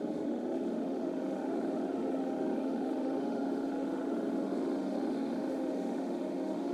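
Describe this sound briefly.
Radio-controlled truck's electric drive motor and gearbox whining steadily as it hauls a loaded lowboy trailer.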